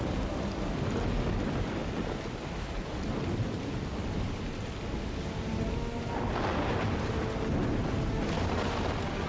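Thunderstorm: heavy rain falling steadily with rumbling thunder, swelling louder twice in the last few seconds.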